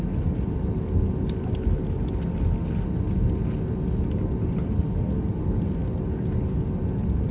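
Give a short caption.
Airbus A320neo cabin noise heard from a window seat over the wing during taxi: a steady low rumble with a couple of steady mid-pitched engine hums.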